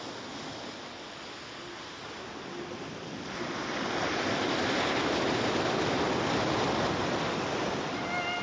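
Sea surf washing against a rocky shore, a steady rush that swells to its loudest around the middle and then eases off. A violin begins faintly near the end.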